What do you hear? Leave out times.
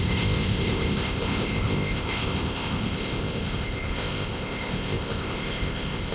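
F-16 jet engines running at idle on the ramp: a steady high turbine whine over a low rumble. The mix changes abruptly several times.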